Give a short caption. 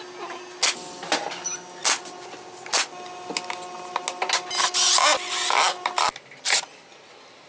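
Wooden boards and hardware knocked and clicked together in handling, one sharp knock after another.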